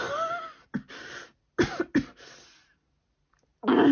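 A person coughing: a fit of about five coughs with short gaps between, the last one near the end the loudest.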